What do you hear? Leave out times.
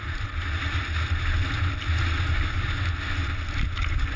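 Mountain bike riding down a rocky, loose-stone trail: wind rumbling on the camera's microphone with the steady crunch and rattle of tyres over stones.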